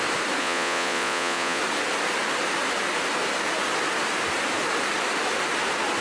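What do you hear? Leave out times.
Waterfall cascading over rocks.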